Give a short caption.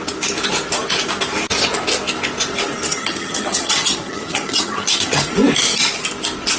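Close-miked eating sounds: dumplings being chewed with wet mouth clicks and smacks, and chopsticks clicking against a plate.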